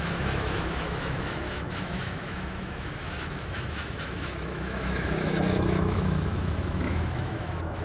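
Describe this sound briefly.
Steady road traffic noise.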